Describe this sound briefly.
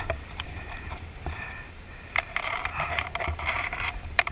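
Low wind rumble on a helmet-camera microphone, with irregular rustling, scraping and sharp knocks as dry dune grass and sand brush against the camera.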